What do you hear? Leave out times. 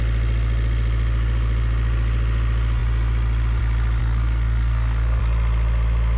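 Volvo Penta D2-55 four-cylinder marine diesel running steadily, heard close up in its engine compartment. It is a test run after the return fuel line was replaced, with no fuel leaking.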